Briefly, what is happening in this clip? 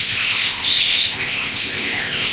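A flock of budgerigars chattering and chirping without a break, a dense, steady mass of overlapping high-pitched calls.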